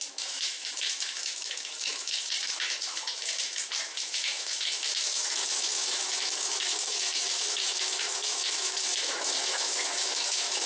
Shower sound recording
bath, drip, drizzle, deluge, bathroom, downpour, water-falling, running, faucet, shower-sound, shower, water